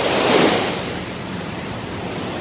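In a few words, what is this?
ocean waves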